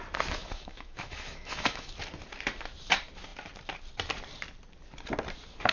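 Paper banknotes being handled: bills rustling and crinkling as a stack is flicked through and slid into a binder envelope, with many small taps and clicks.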